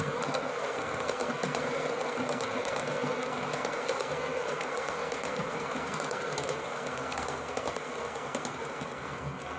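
Model train running past: a class 110 locomotive model hauling couchette, dining, sleeper and car-transporter wagons, its wheels clicking irregularly over rail joints and points over a steady running hum. The sound eases off slightly near the end as the train moves away.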